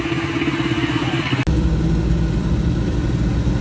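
A motor vehicle's engine running steadily while driving along a road, with a pulsing low hum. About one and a half seconds in, the sound changes abruptly and the low engine note becomes stronger.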